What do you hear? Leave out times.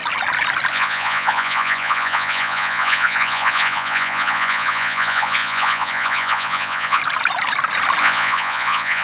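Gentle stream of water trickling steadily, an even running sound full of small fine splashes.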